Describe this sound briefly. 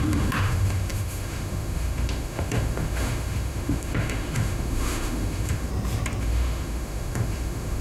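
Scattered small clicks and taps of tools and parts being handled while a smartphone is taken apart, with a few sharper clicks standing out, over a faint low hum.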